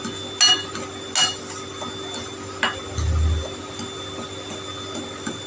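A hand mixing dry crumbly powder in a glass bowl. Two sharp clinks come in the first second and a half as the hand knocks the glass, then a brief dull low thump, and a faint click near the end.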